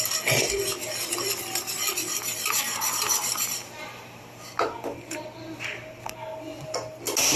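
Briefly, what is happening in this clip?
Whisk scraping and rubbing against the pot while cream is whisked into hot tomato soup. It goes in stretches.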